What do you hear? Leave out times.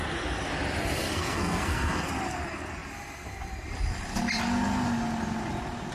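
A Toyota Aqua hatchback driving across a railway level crossing: a low rumble of tyres and engine that swells as it passes.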